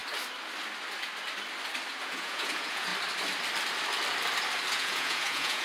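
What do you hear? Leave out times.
Electric model train running around its track loop.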